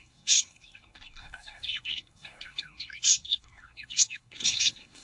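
A flock of budgerigars chattering: many short, high chirps and warbles overlapping, with a loud chirp about half a second in.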